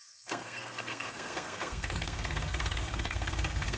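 An engine starting: a rushing noise begins about half a second in, and about two seconds in a fast low throbbing of the running engine joins it. It cuts off abruptly at the end.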